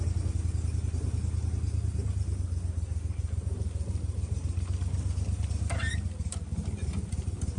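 Gator Tail shallow-water mud motor on an aluminum crawfish skiff running at low speed, a steady low hum that eases a little past halfway as the boat reaches a trap. A brief squeak and a click come just after it eases.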